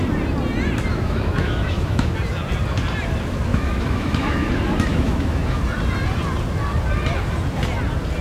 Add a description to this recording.
In the park, Rode NT4+Zoom H4n